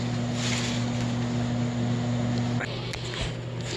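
Steady low hum of a running motor, with a few sharp clicks about three seconds in and again near the end.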